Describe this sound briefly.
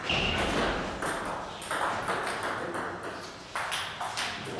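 Table tennis rally: the celluloid ball clicking off the rubber bats and the table top in quick, irregular strokes.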